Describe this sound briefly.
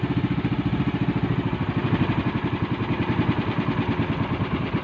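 Engine of a motorized bamboo-outrigger boat running steadily.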